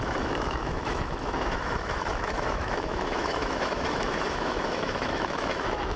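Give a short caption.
Drift trike rolling fast downhill on asphalt: a steady, loud rush of tyre and hard plastic rear-wheel sleeve noise on the road surface, mixed with heavy wind buffeting on the helmet-mounted microphone.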